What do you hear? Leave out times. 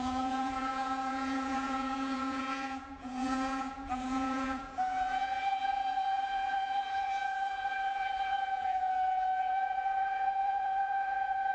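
Baldwin 2-8-0 Consolidation steam locomotive passing with a rumbling running noise.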